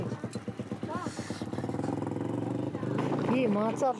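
A person talking over a steady low motor hum.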